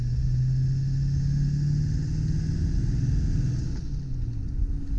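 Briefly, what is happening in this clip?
A 1999 Ford F-250 Super Duty's 7.3-litre turbo diesel V8 running while the truck is driven, first as a steady low rumble.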